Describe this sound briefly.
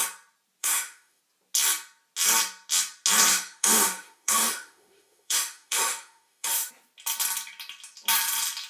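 A person retching and vomiting over and over: a string of loud, short, buzzy heaves.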